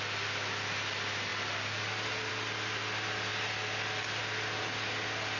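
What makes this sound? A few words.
machinery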